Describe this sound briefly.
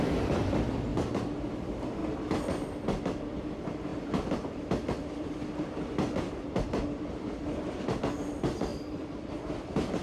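Electric-hauled container freight train passing, its wheels clacking over rail joints in a steady repeating rhythm, the clacks often coming in pairs.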